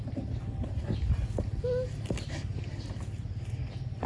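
Calf grazing: a few sharp rips of grass being torn, over a steady low rumble. A short chirp about two seconds in.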